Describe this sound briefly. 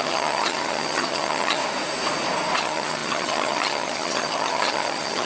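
A 2.4 m double-row wire mesh welding machine running.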